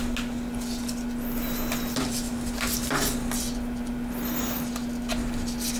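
Small clicks and rubbing as a thermocouple probe's plug is handled and pushed into a Kaiweets KM601 multimeter's input jacks, the sharpest click about three seconds in, over a steady low hum.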